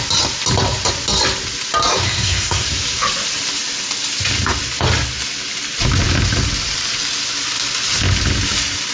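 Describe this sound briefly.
Diced vegetables (peas, carrots, green onion) sizzling in a hot stainless steel pan, with a metal spatula scraping and clicking against the pan as they are stirred, irregularly.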